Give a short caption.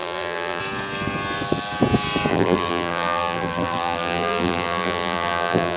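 Saito 82 four-stroke glow engine of a Seagull Super Decathlon radio-control model plane in flight, spinning a 13x6 propeller.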